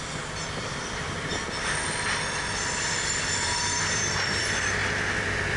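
Kaelble-Gmeinder diesel shunter moving a string of tank wagons and growing louder as it comes closer. Its engine runs low and steady underneath, and high thin wheel squeal from the wagons comes in about a third of the way in.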